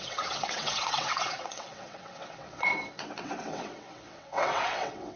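Water poured into a simmering tamarind curry in a nonstick kadai, then a perforated steel ladle clinks once sharply against the pan and scrapes as the curry is stirred.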